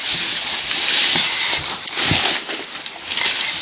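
Handling noise as toys and a plastic toy bed are moved about: rustling and a few light knocks, with the sharpest knocks near the end.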